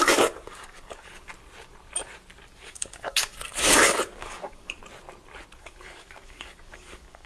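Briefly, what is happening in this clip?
Eating fresh watermelon.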